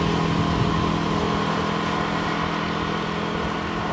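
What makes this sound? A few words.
vehicle engine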